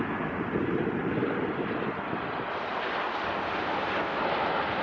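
Jet airliner engine noise: a steady rushing roar that turns higher and hissier a little over halfway through.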